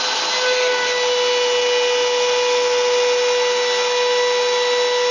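Inventables CNC router spindle running at speed while its small end mill cuts a profile into plywood: a steady whine over the hiss of the cut.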